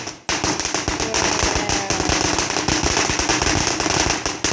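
A long string of firecrackers going off in rapid succession, a dense crackling of sharp bangs several per second, with a brief pause about half a second in.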